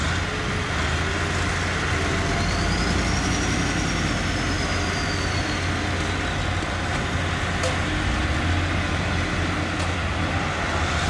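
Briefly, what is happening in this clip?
Heavy diesel engines of earthmoving machines running steadily.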